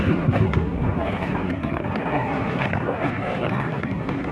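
Shallow seawater splashing and sloshing with irregular small splashes as people wade through it.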